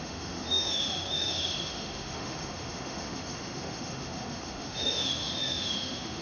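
X-axis drive of a YCM Supermax XV1020A vertical machining center, fitted with a brand-new ball screw and nut, traversing the table. It gives two high whines of about a second each, one about a second in and one about five seconds in, each dropping slightly in pitch as the move ends, over a steady low machine hum.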